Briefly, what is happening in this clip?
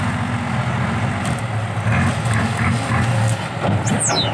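Isuzu Deca 195 dump truck's diesel engine, fitted with new triple side-exit exhaust tips, idling steadily.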